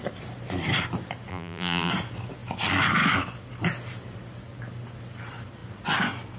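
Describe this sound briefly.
Shiba Inus play-wrestling.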